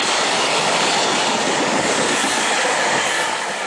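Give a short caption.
Freight train of container wagons passing close by, a loud steady rumble and rattle of wheels and wagons.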